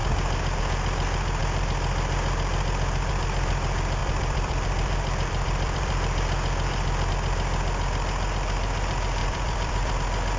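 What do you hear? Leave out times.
Case IH 1056 tractor's diesel engine idling steadily.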